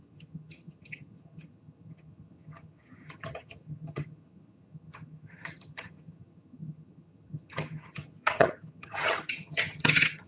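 A cardboard hockey-card box being opened by hand: faint scattered clicks and rustles at first, then louder crinkling and tearing from about seven and a half seconds in.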